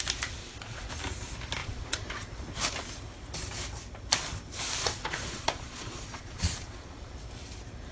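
Butcher paper and a t-shirt rustling and brushing as hands slide and smooth them on a heat press platen, in short scattered rustles that thin out in the last couple of seconds.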